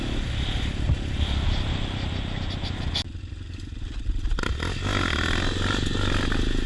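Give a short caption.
Motorcycle engine running under way, with wind noise on the rider's microphone.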